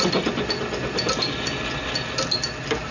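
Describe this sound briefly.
Small vintage lathe running, its tool taking a cut along a half-inch hard bronze bar.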